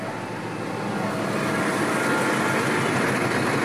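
A KAI CC206 diesel-electric locomotive hauling a container freight train approaches the crossing, its rumble growing steadily louder. The last of a horn note cuts off just after the start.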